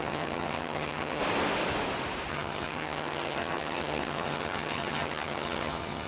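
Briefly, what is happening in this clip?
Ocean surf on the beach.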